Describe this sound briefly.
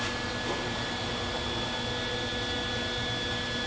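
A steady electrical hum.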